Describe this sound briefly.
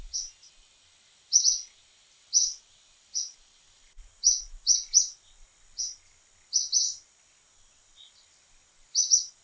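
A small bird calling over and over.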